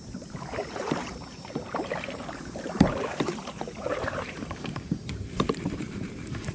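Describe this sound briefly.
Kayak paddle strokes, water splashing off the blades in irregular bursts.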